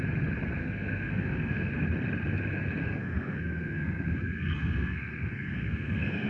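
Onboard sound of a 1/10 electric RC touring car driving on asphalt: a steady low rumble of tyres and drivetrain, with two steady high-pitched tones over it.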